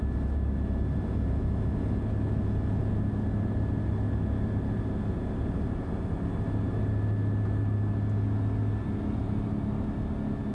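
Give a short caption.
Microlight aircraft's engine and propeller running at takeoff power, a loud steady drone heard inside the cockpit.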